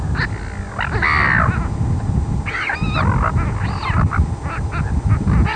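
A flock of silver gulls squawking, with harsh calls again and again and the longest ones about half a second in and around two and a half seconds in. A low rumble of wind on the camcorder microphone runs underneath.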